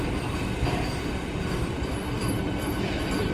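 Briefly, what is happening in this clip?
Vande Bharat Express electric multiple-unit train rolling slowly out of the station past the platform. Its wheels rumble over the track with scattered clicks, under a steady high whine.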